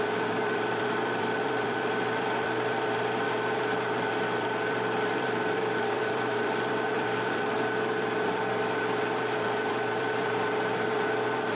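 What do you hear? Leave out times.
Film projector running: a steady mechanical whir and clatter with a constant hum, no pauses or changes.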